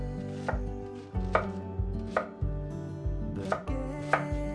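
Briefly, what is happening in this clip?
Chef's knife chopping a peeled onion on a wooden cutting board.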